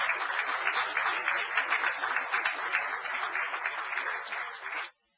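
Audience applauding, a dense, steady clapping that cuts off abruptly about four and a half seconds in.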